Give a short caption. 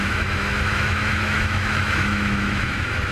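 Motorcycle engine running under way with wind rushing over the microphone.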